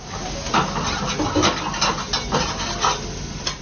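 Food sizzling on a steel teppan griddle, with metal spatulas clicking and scraping against the hot surface about ten times.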